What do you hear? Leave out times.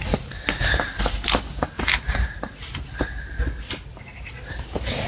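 A burning toy model car crackling: faint, irregular clicks and pops from the fire.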